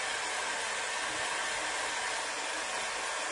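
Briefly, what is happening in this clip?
Heat gun blowing a steady hiss of hot air, drying freshly printed plastisol ink on small screen prints.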